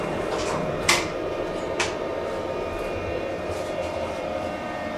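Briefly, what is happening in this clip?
Otis 2000 lift doors closing.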